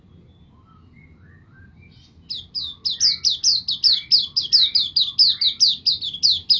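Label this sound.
white-eye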